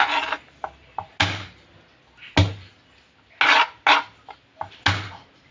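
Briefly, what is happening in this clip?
Kitchen knife slicing garlic cloves on a bamboo cutting board.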